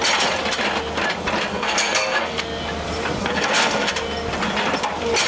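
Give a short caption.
Feeleng FINE 20 Top hydraulic breaker hammering rock, its chisel striking in rapid blows.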